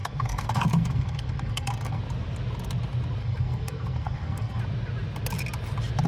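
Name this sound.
plastic panel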